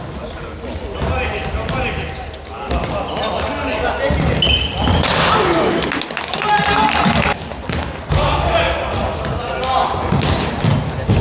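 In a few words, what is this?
futsal ball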